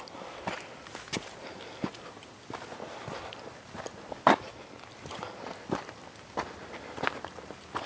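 Footsteps on a rocky red-dirt trail, irregular steps about one and a half a second, with one louder step about halfway through.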